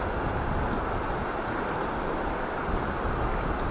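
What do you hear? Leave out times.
A fast, high-running mountain trout stream rushing over rocks in a steady, loud flow.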